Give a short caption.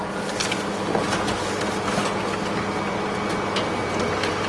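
Office photocopier running with a steady hum while it makes a copy.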